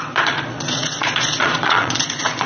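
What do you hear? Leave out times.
Red onion being chopped by hand with a small knife, held in the fingers over a ceramic dish: irregular crisp crunching cuts, each one short.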